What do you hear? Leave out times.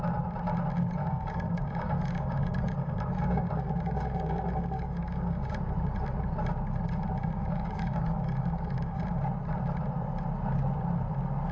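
1950 Dodge pickup truck running at racing speed on a circuit: its engine pulls steadily under load over a dense rush of road and wind noise.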